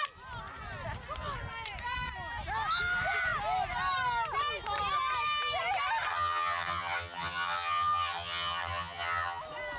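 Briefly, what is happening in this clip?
Many voices shouting and calling over one another: spectators and players yelling during a field hockey game, with a low rumble underneath.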